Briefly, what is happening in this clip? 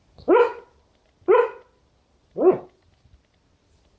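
A dog barking in its sleep.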